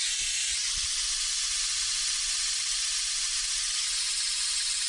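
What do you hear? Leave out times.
Pink noise test signal playing through a car's left tweeter.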